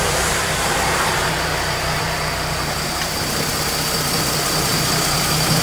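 Car engine idling steadily, warming up and run to charge the battery, with a faint steady high whine above the low hum.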